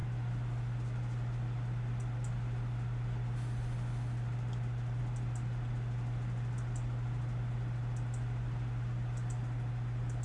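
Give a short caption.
Steady low hum on the recording throughout.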